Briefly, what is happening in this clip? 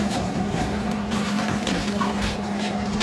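Plastic zipper freezer bag crinkling and crackling in short, scattered clicks as hands press ground beef flat inside it, over a steady low hum.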